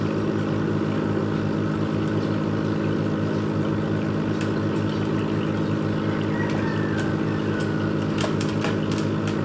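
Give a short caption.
Aquarium filter pump humming steadily, with the water it moves bubbling and trickling.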